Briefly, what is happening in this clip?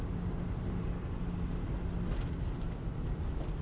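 Tow truck driving on the road, heard from inside the cab: steady engine and road rumble.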